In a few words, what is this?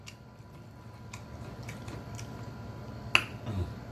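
chewing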